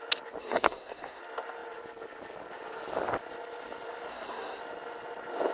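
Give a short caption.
A steady motor hum with several faint steady tones runs throughout. Over it come a few short scuffs and rustles: footsteps on grass and dirt.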